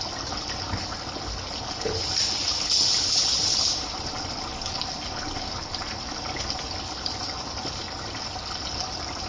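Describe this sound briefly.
A pot of chicken curry simmering uncovered on a gas stove, letting its water cook off until the oil rises, over a steady hiss and hum.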